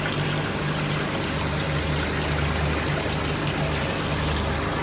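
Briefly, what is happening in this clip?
Steady trickling and splashing of water circulating in a marine reef aquarium, over a low steady hum.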